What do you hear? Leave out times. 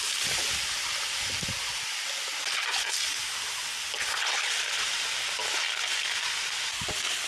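Chopped strawberries hissing and being stirred with a metal ladle in a hot aluminium karahi over a wood fire, in two stretches of loud hiss with scraping strokes.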